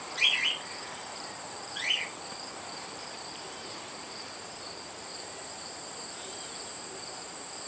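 Insects trilling steadily at a high pitch, with a few short chirps about half a second and one and a half seconds in.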